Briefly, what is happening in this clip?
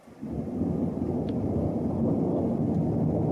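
Thunder.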